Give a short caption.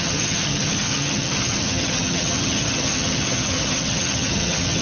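Steady machinery noise on an offshore drilling rig's drill floor.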